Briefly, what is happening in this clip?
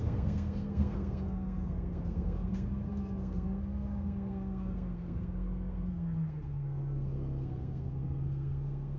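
A city bus's motor and drivetrain running while it drives, heard from inside the cabin as a steady low rumble with a humming drone.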